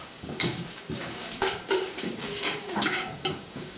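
Metal pot knocking and scraping against an enamel bowl as chopped greens are tipped and scooped out of it by hand: several sharp clanks, some with a short ring.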